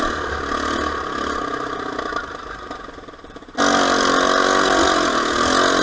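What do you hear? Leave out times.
ATV engine running under way.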